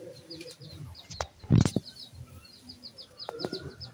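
A small bird chirping in a quick run of short, high notes repeated over and over. A loud knock comes a little under two seconds in, with a few fainter clicks around it.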